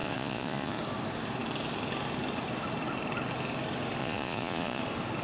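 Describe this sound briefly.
Steady outdoor city background noise.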